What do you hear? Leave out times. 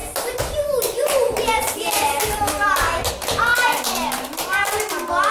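Young children's voices on stage.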